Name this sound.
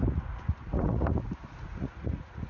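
wind noise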